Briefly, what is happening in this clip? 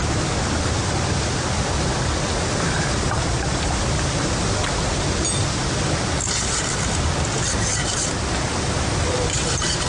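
Steady rush of a waterfall and stream.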